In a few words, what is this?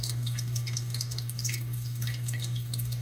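hum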